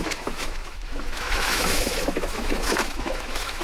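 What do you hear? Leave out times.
A group of pigs crowding a feed pan and eating, grunting and squealing throughout.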